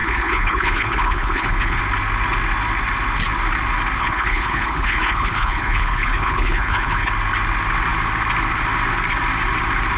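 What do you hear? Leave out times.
Light aircraft's piston engine running steadily at low power while the plane taxis over a grass strip, heard from inside the cockpit.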